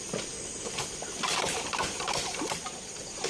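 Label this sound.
rustling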